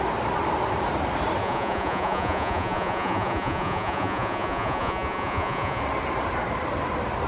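MTR M-Train running, heard from inside the passenger car: a steady rumble of wheels and running gear with a faint whine riding over it.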